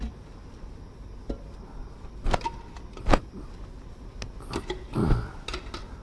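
Handling and movement noises: a few sharp clicks and knocks, the loudest about three seconds in, then cloth rustling and a short hiss near the end.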